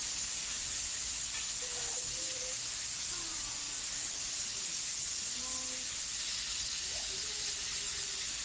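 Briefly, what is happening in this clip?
Pressure cooker venting steam with a steady, high-pitched hiss.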